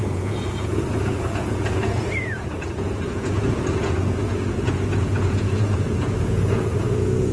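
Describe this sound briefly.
Hyundai crawler excavator's diesel engine running steadily.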